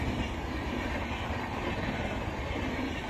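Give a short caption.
Sealdah Rajdhani Express's LHB passenger coaches rolling past close by: a steady, even rumble of steel wheels running on the rails.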